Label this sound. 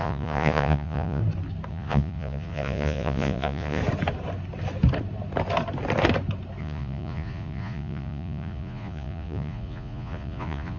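toy handling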